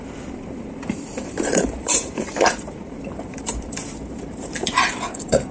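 A plastic bubble tea cup with a straw being shaken and handled: a few short, light knocks and rustles, the sharpest about two seconds in.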